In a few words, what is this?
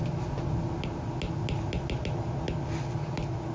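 stylus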